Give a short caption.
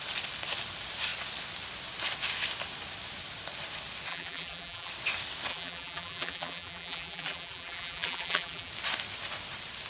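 Takoyaki batter sizzling in the hot wells of a Nichinen takoyaki plate, with irregular scrapes and taps as bamboo skewers prod and turn the balls against the plate.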